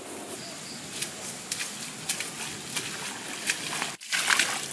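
Footsteps of several people walking through wet grass and mud, rustling and squelching irregularly. The sound drops out for a moment about four seconds in, and the steps are louder and closer after it.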